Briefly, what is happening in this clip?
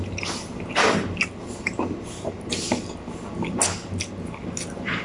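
A person chewing saucy chicken eaten by hand, close to the microphone.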